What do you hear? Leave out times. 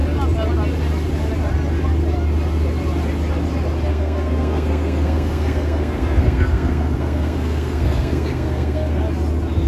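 Steady low engine drone of a sightseeing cruise boat under way, with people's voices talking indistinctly over it.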